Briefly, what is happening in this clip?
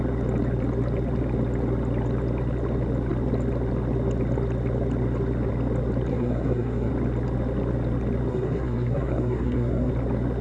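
Aquarium water noise picked up underwater: a steady low hum under a bubbling, pouring hiss from the tank's air bubblers and circulating water.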